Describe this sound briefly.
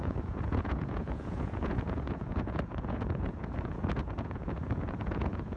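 Heavy wind buffeting the microphone of a camera moving along a road: a dense low rumble that gusts and surges.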